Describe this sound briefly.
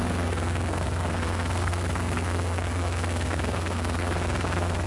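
Robinson R22 Beta II helicopter running with its rotor turning, heard inside the cabin: a loud, steady low drone from the four-cylinder Lycoming piston engine and the rotor.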